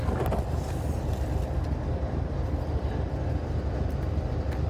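Steady low rumble of a car on the move, road and engine noise heard from inside the cabin, with a faint steady hum and a few light clicks.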